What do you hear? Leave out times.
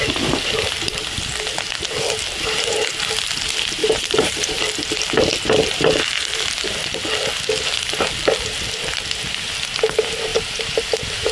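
Chopped onions and green peppers sizzling in oil in a frying pan over a wood fire, with wooden sticks stirring and clicking against the pan.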